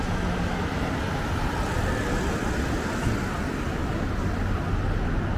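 Steady road traffic noise, a continuous low rumble of passing cars with no single event standing out.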